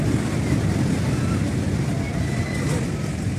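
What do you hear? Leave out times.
Steady low rumbling fairground din, with faint distant voices and squeals over it.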